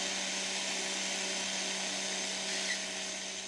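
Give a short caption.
Steady mechanical noise of machinery running, a whining hiss over a constant low hum.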